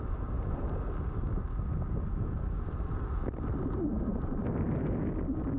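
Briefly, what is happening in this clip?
Steady wind rush on the microphone with rolling rumble from an electric unicycle riding over a trail.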